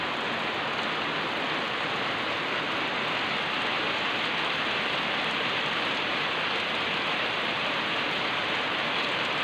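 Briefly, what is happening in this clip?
Heavy rain falling steadily on a wet paved road and leafy plants, a dense, even hiss that holds the same level throughout.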